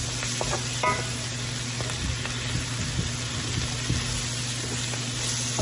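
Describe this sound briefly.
Chopped cabbage sizzling as it fries over high heat in bacon grease and butter in a large skillet, stirred steadily with a wooden spoon that scrapes through the pan. A few sharp knocks of the spoon against the pan.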